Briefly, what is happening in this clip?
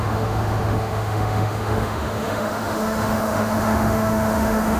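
5010 tractor's engine running steadily, with a constant even note.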